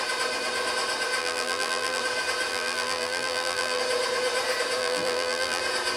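KitchenAid stand mixer motor running steadily at one speed, a constant whine with several steady tones, as the flat beater turns dry bread-dough ingredients in the steel bowl.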